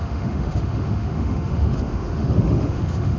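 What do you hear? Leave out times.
A vintage biplane's engine throttled back as it lands, heard as a low rumble mixed with wind noise.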